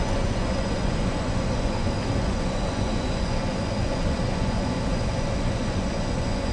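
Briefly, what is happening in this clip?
Steady noise of an Avro RJ100 jet airliner heard from inside on final approach: its turbofan engines and the rush of air over the extended gear and flaps make a constant low rumble, with faint steady whine tones above it.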